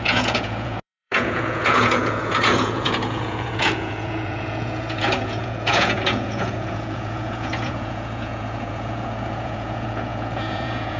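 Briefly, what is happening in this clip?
Komatsu crawler excavator's diesel engine running steadily, with repeated knocks and clanks as the bucket works the soil.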